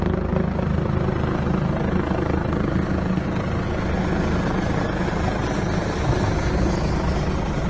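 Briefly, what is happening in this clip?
Helicopter running as it comes in low overhead and lands, a steady drone of rotor and turbine with several held tones.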